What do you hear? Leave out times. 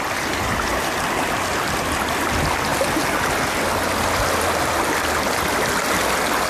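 Shallow river water rushing steadily over a cobble bed and small riffles, a continuous even rush with light burbling.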